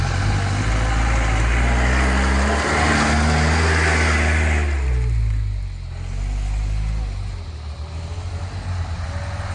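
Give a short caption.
Off-road 4x4's engine revving hard under load, its pitch climbing in steps.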